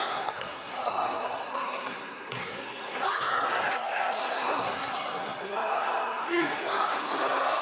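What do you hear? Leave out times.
Futsal being played in an echoing sports hall: players' voices calling out over the ball being struck and bouncing on the wooden court, with short, high squeaks of shoes on the floor throughout.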